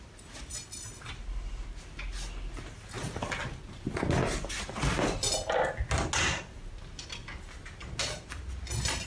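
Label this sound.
gymnastics apparatus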